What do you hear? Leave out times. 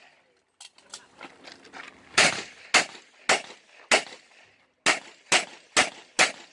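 Rapid pistol fire, about eighteen shots mostly in quick pairs.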